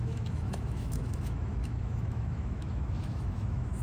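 Steady low outdoor background rumble with a few faint clicks.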